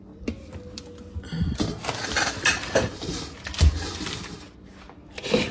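Kitchen handling noises: a plastic zip-top bag rustling and a plastic storage container and lid clattering on a countertop, with a sharp knock about three and a half seconds in. Near the end there is a lighter knock as two sticks of butter are set into a mixing bowl.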